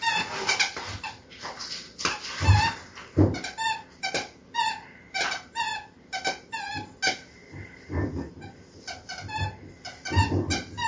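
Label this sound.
squeaky toy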